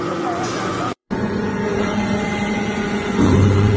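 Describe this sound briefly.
Hydraulic metal powder briquetting press running: the steady hum of its hydraulic power unit.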